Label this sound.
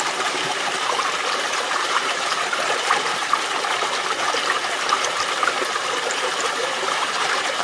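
river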